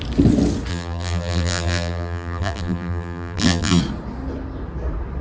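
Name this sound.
spoon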